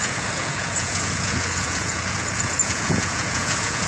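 Tractor engine running steadily while driving a front-mounted wheat reaper, a low drone over a broad noisy haze, with one brief louder knock about three seconds in.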